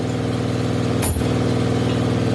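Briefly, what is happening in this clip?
Steady hum of workshop machinery running, with occasional sharp metal clinks and knocks as steel parts are fitted onto a drive shaft tube.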